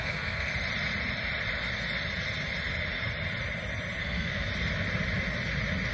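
Pyrotechnic preburner burning with a steady, even rushing hiss. This is the long fuse stage that burns down toward a homemade 2 kg flash-powder salute.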